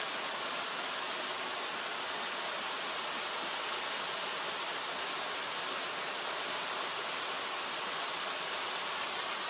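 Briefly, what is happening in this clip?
Rice combine harvester running steadily as it cuts, its engine and threshing machinery a continuous mechanical drone under a strong steady hiss.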